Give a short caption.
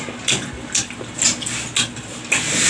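Close-miked eating sounds: a string of wet mouth clicks and lip smacks as she chews.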